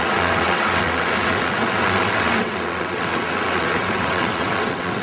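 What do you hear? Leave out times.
Fishing boat under way: its engine runs with a steady low hum beneath loud rushing wind and water noise.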